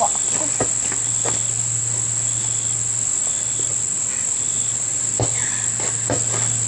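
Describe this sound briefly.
Basketball impacts.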